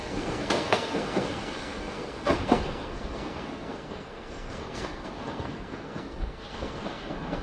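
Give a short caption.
Hankyu 8000 series electric train pulling out of a station and gathering speed.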